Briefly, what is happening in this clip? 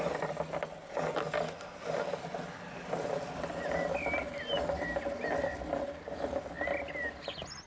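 Hand-cranked meat grinder turning, its auger grinding chocolate-coated ice cream bars. The noise is dense and steady.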